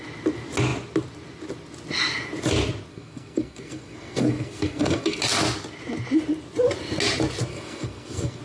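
Scissors cutting the seal of a cardboard box, then the box being handled and opened: a run of snips, scrapes and light knocks.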